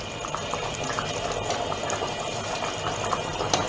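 Soup of broccoli and broth simmering faintly in a pot on a gas hob, with small bubbles popping now and then.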